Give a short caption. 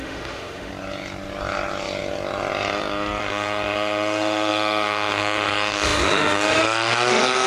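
Gas engine of a 50cc EF Extra 300 radio-controlled aerobatic plane flying overhead, its propeller note rising and falling in pitch and loudness with throttle and passes.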